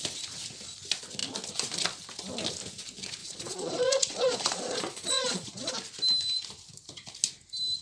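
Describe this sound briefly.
English setter puppies whining and squeaking in their box, with scratching and scuffling of paws.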